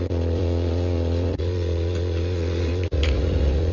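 Airbrush compressor humming steadily at a low level, with a few faint clicks.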